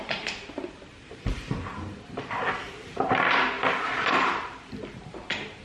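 Small wooden stacking-game blocks clicking and clattering against each other and the tabletop as they are handled. There is a longer, louder rattle of several blocks moved together a little past the middle.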